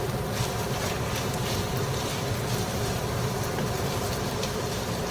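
Burong nasi (rice seasoned with tamarind soup mix) sizzling in a nonstick frying pan as it is stirred with a wooden spatula, with light scrapes and taps of the spatula against the pan.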